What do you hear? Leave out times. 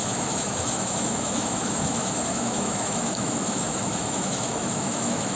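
Steady high-pitched background drone.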